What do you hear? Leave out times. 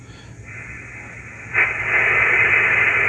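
Steady receiver hiss of band noise picked up by a portable magnetic loop antenna, playing from an HF transceiver's speaker.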